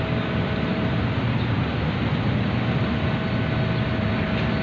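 Steady low rumble of a docked ro-ro passenger ferry's machinery, with a faint steady hum over it.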